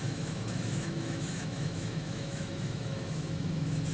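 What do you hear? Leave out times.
Sharpie permanent marker drawing on paper in many short, irregular strokes, over a steady low hum.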